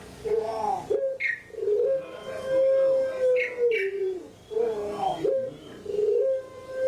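Puter pelung (domestic ringneck dove, Streptopelia risoria) cooing: two long, drawn-out phrases, each opening with a few quick rising notes and then holding one low note.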